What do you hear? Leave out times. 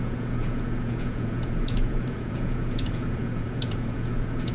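Computer mouse button clicking as numbers are entered into a calculator: about six quick double clicks, spaced unevenly, over a faint steady hum.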